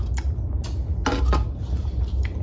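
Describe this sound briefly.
Close-up chewing and mouth sounds of someone eating poke, with light clicks of wooden chopsticks against a clear plastic takeout container.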